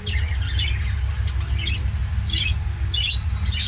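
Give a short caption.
Caged small parrots squawking.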